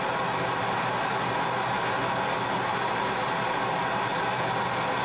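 Two gas torches burning with a loud, steady rush, their flames melting silver in a crucible.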